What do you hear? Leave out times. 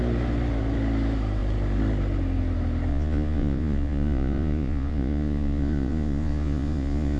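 BMW GS adventure motorcycle's boxer-twin engine running steadily on a dirt track.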